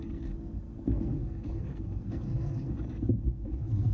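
Low, steady rumble of water and wind around a fishing kayak, with a few faint knocks from the rod and reel being worked while fighting a fish.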